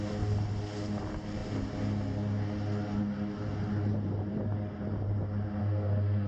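Twin-engine turboprop plane at takeoff power during its takeoff roll: a steady propeller drone with a low hum and a row of even overtones.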